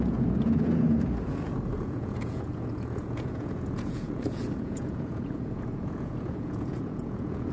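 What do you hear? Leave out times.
Vehicle driving along a rough dirt track, heard from inside the cab.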